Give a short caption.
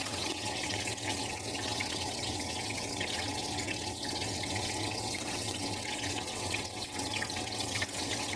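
Eggplant slices shallow-frying in hot oil in a pan, a steady sizzle, frying until golden brown.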